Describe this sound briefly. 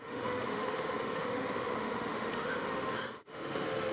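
A machine running steadily with a constant hum.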